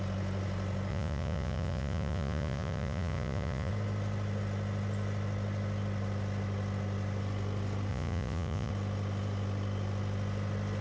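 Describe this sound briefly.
Case 450C crawler dozer's diesel engine running steadily as the machine is driven.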